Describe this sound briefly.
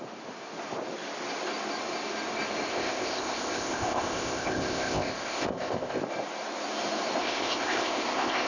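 A Freightliner Class 66 diesel locomotive, with its two-stroke V12 engine running, hauls an intermodal container train past. It grows slowly louder as it nears, with wheels clicking over the pointwork and a thin, steady wheel squeal.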